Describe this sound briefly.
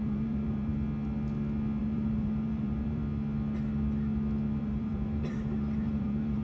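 Airliner cabin noise in flight: the steady drone of the jet engines and airflow, with a steady low hum.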